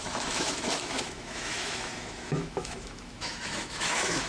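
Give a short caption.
A cardboard shoebox being handled and opened, with its lid and sides scraping and rustling, and a few light knocks as the box and a canvas sneaker are set down on a table.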